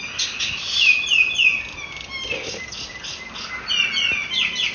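Several birds chirping and singing: overlapping calls of quick, repeated looping notes that are busiest from about half a second in.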